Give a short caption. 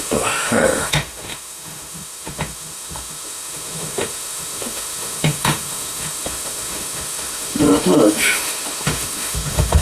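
Handling noise at a wooden shooting rest as its support pin is raised and the rifle is settled onto it: a few sharp clicks and knocks.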